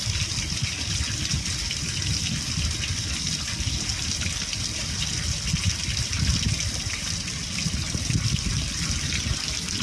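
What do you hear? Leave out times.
Water from a garden hose running steadily over a metal gas grill, streaming down its lid and sides and splashing and dripping onto the concrete below.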